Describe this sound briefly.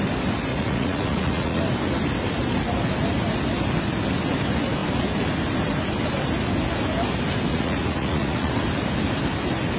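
Fast-flowing muddy floodwater pouring across a road, a steady loud rushing of water.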